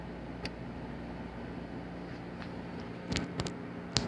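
Small plastic clicks of HO-scale model train cars being handled and coupled on the track: a single click well under a second in, and a quick cluster of clicks near the end. A steady low hum runs underneath.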